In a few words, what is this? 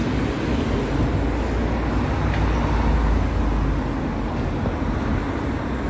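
traffic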